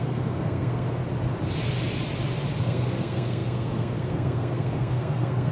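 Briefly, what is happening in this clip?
Mexico City metro train in the station.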